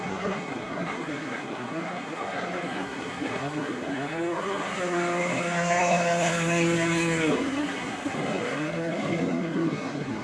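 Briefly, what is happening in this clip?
Jet ski engine revving up and down again and again as it carves turns and passes back and forth, its whine sweeping in pitch with each pass, over the rush of spray.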